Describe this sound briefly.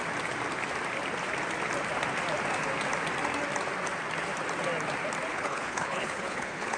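Audience applause.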